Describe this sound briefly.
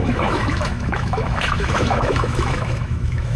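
Water sloshing around a kayak and the rustle and knocks of an angler handling gear while landing a hooked redfish, with a few sharp knocks on the hull, over a steady low rumble of wind on the microphone.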